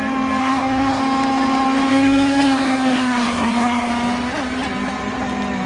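Radio-controlled speedboat motors running flat out, a steady high drone in two pitches. The higher pitch drops slightly about two and a half seconds in.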